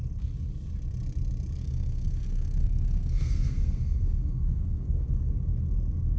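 Car driving on a paved road, heard from inside the cabin: a steady low rumble of tyres and engine that grows a little louder about two seconds in. A brief hiss comes about three seconds in.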